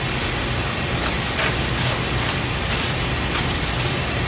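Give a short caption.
Scissors cutting through folded construction paper: scattered light snips and paper rustling over a steady low room hum.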